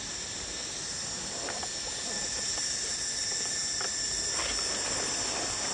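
Steady high-pitched drone of forest insects, growing a little louder about two and a half seconds in, with a few faint clicks.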